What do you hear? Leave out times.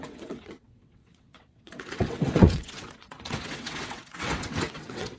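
Clear plastic shoe bag crinkling in irregular bursts as a sneaker is worked out of it.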